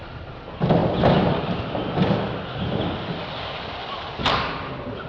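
R/C monster trucks running over wooden ramps: a heavy thud about half a second in, a few smaller knocks, then a sharp crash about four seconds in as a truck lands off a jump.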